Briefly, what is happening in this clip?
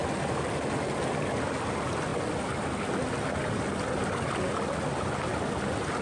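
Shallow stream running and cascading over rocks: a steady rush of water.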